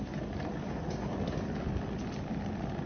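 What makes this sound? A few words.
vehicle engine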